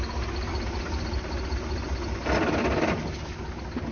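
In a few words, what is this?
tractor engine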